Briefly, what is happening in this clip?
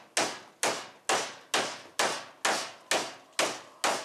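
Hammer pounding on a timber post.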